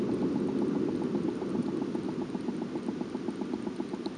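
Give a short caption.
Muffled water sloshing as heard underwater in a shallow tidal pool, a steady rushing hiss.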